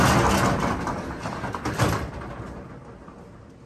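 Corrugated steel roll-up storage unit door being pushed open, rattling loudly as it coils up, with a bang about two seconds in as it reaches the top, then dying away.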